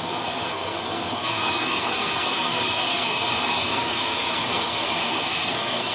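A steady hiss that grows louder and brighter about a second in, then holds.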